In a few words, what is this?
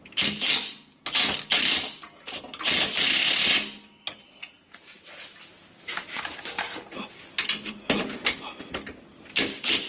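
impact driver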